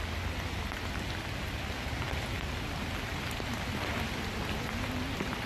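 Steady light rain falling on wet paving, with scattered single drops ticking close by, the sharpest about a second in. A low rumble runs underneath.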